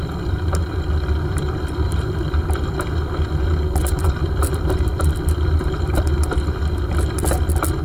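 Bicycle rolling along a gravel path, heard through a handlebar-mounted camera: a steady low rumble from the tyres and frame, with scattered clicks and rattles over bumps that grow more frequent from about three and a half seconds in.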